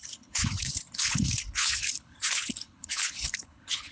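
Water sloshing and bubbling around the microphone in short, irregular bursts, about two a second.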